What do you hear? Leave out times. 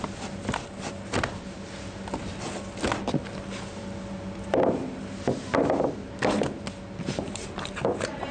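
A baker's hands working a large mass of proofed bread dough in a plastic tub: irregular knocks, slaps and handling noises as the dough is freed from the tub's sides and lifted out, over a steady hum of bakery machinery.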